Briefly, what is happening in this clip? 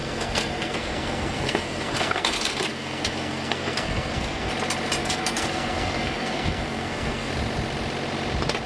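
Yanmar mini excavator's diesel engine running while the bucket works the soil, with irregular knocks.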